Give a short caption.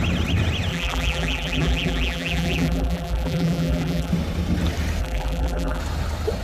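SUV engine running steadily at low revs while reversing a boat trailer.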